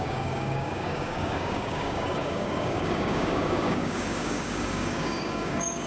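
London Underground train pulling away, heard from inside the carriage: a loud rumble with the traction motors whining in several tones that rise steadily in pitch. About three and a half seconds in it switches to a platform beside a moving tube train, a noisy rumble with a couple of short high wheel squeals near the end.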